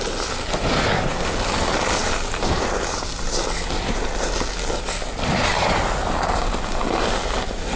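Hands scooping, squeezing and crushing a bed of powdery reformed gym chalk (magnesium carbonate): irregular soft crunches and rustles as clumps break up and powder spills between the fingers, busiest a little past the middle.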